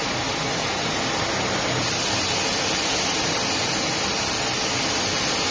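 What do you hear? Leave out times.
Steady jet engine and airflow noise heard inside the cockpit of a Su-30 fighter in flight: an even, unbroken hiss with no changes.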